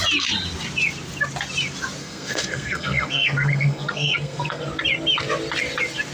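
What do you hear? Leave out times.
A flock of kate bantam chickens clucking.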